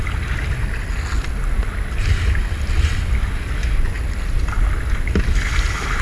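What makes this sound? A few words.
kayak paddle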